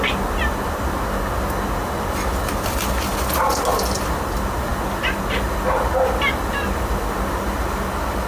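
Crow cawing: two harsh caws a couple of seconds apart, with short higher chirps between them.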